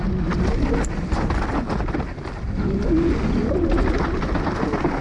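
Mountain bike riding fast down a dirt forest singletrack: a steady rush of tyre and wind noise with many quick knocks and rattles from the bike over the rough trail, and the rider breathing hard with short voiced gasps.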